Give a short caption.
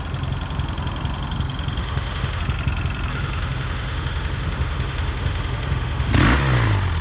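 Yamaha XS650 air-cooled parallel-twin engine idling through its stock megaphone mufflers.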